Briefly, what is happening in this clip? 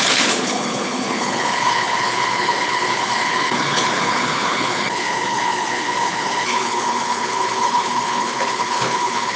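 An electric kitchen appliance motor running steadily.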